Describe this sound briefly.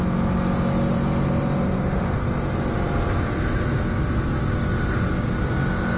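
Kawasaki Z650's parallel-twin engine running steadily under way, over a constant rush of wind.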